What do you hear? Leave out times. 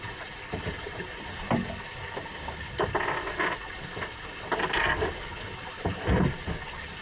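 Scattered knocks and clatter with some watery sloshing, from bait and gear being handled at a boat's stern.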